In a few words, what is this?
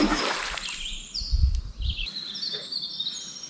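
water splash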